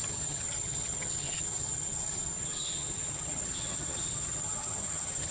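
Steady high-pitched drone of insects, holding one unbroken tone.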